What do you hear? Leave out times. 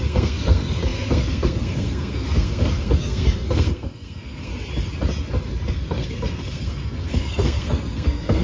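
Freight train of open gondola wagons rolling past.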